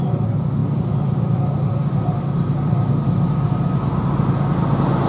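Diesel freight locomotives approaching on the line, a steady low engine drone that grows louder toward the end as the train nears.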